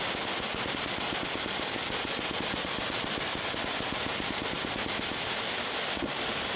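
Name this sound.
fireworks cake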